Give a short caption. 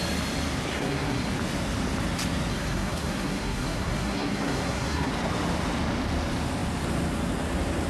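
Steady low rumble of city traffic, with faint high tones coming and going.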